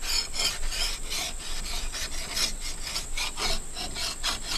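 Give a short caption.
A hand file is drawn in repeated strokes along a steel blade clamped in a bench vise, rasping as it sharpens the edge. The runs of strokes are broken by a few short pauses.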